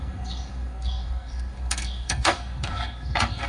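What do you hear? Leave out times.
Scattered light clicks and knocks of hard plastic parts and a screwdriver as a vacuum cleaner's casing is opened and its motor lifted out.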